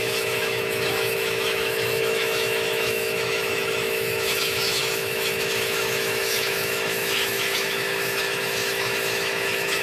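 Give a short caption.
Pressure washer running steadily with its motor and pump, spraying water through the wand.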